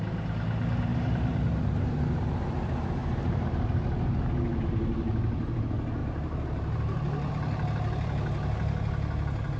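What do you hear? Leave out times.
Vehicle engine running at low speed. Its low hum shifts in pitch several times.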